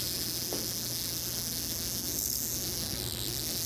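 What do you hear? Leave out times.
High-voltage spark gap arcing continuously between rounded metal rod electrodes: a rapid, high-pitched crackling buzz, with a magnet's field bending the arc beside the gap.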